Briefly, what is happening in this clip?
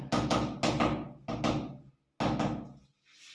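A mallet tapping a ceramic wall tile to bed it into the mortar.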